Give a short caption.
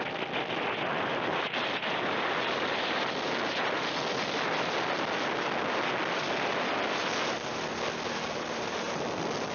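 Heavy, steady wind buffeting on the microphone of an onboard camera on a SODI rental kart at speed. It covers the kart's own engine sound.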